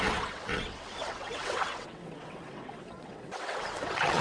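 Water splashing and sloshing, with a loud sudden splash a little after four seconds in.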